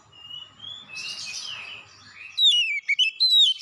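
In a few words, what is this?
magpie-robin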